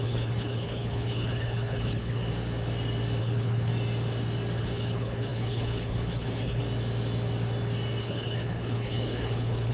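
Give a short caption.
Steady mechanical drone of room machinery, a low hum with a faint constant whine over a hiss.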